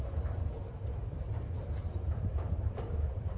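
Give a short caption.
Freight train rolling past: a steady low rumble with irregular sharp clicks and clanks of steel wheels over the rail joints.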